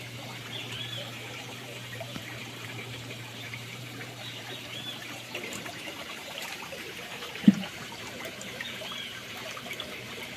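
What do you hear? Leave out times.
Water trickling steadily.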